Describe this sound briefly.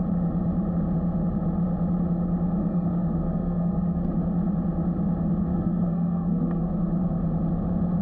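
Motorcycle engine running steadily at cruising speed, with wind and road noise.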